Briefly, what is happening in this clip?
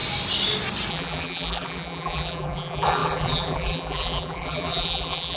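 Small birds chirping.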